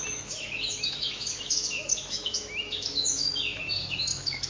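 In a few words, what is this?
birds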